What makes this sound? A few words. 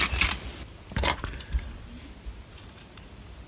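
toy car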